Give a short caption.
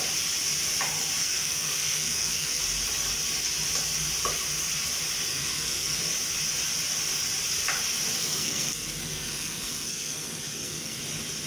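Potatoes frying in oil with garlic and onion in a pan: a steady sizzle with a few faint clicks as the pieces are handled.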